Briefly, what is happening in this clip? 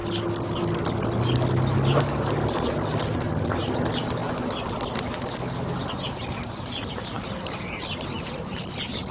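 Lakeside outdoor ambience with birds calling and fluttering, a dense, steady crackle of small sounds.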